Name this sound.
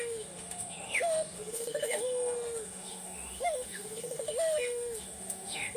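dove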